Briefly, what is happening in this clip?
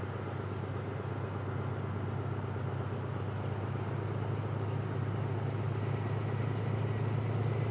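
Diesel locomotive of a narrow-gauge train running in the distance, its low engine hum growing steadily louder as the train approaches.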